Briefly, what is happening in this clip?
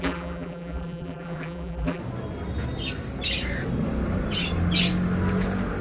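Caged small parrots, cockatiels among them, giving short shrill squawks and chirps, about eight scattered calls.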